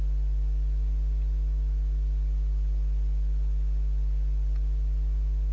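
Steady low electrical hum with a few even overtones, unchanging throughout; the typical mains hum picked up by the recording.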